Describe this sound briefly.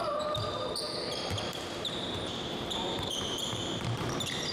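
A basketball being dribbled on a hardwood gym floor, with repeated sharp bounces ringing through a large hall, and players' voices calling out over the play.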